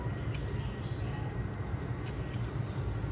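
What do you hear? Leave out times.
Low steady room hum with a few faint, light clicks of metal parts being handled as a needle is pushed into a paint spray gun.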